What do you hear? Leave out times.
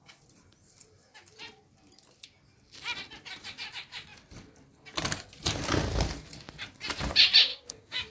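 Zebra finches giving short nasal calls.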